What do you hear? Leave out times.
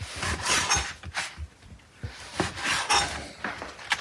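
Kitchen knife cutting the crusts off slices of soft sandwich bread on a cutting board: short rasping strokes through the crust, with a few sharp taps as the blade meets the board.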